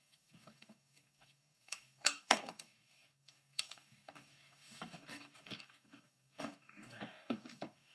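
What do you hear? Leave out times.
Small clicks and taps of hand tools and plastic parts as a Poulan 1800 Woodshark chainsaw is taken apart.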